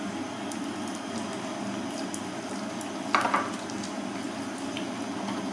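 A kitchen knife working through raw chicken on a wooden cutting board, with faint small ticks over a steady low hiss. About three seconds in comes one short knock, the knife being laid down on the board.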